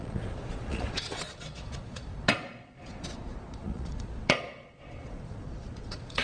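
Steel harvester chain bars clanking and scraping against each other and the steel workbench as they are handled and lined up. There are scattered clinks, with sharp knocks about two and a half and four and a half seconds in, the second the loudest.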